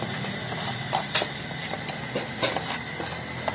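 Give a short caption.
Metal spoon stirring and scraping in an aluminium saucepan, with irregular sharp clinks of the spoon against the pot over a steady hiss.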